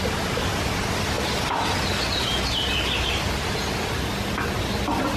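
A steel camshaft being slid by hand out of a GM 5.3 V8 block, giving a few faint clicks and knocks as its lobes and journals touch the cam bearings, about 1.5 s in and several near the end. Faint bird chirps sound in the background.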